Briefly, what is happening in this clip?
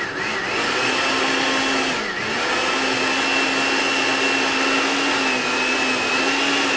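Hamilton Beach countertop blender blending spinach, mango and almond milk into a smoothie. After a click.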